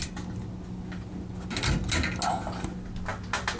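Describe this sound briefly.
Fluorescent tube being twisted out of a ceiling fixture's lamp sockets and an LED tube fitted in its place: irregular clicks, knocks and rattles of plastic and glass against the metal fixture, with a steady low hum underneath.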